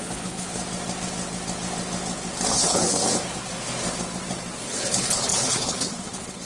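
A 1949 Ford's overhauled stock flathead engine running at a steady idle, with a brief louder burst from the exhaust about two and a half seconds in and a smaller swell near the end before it fades out.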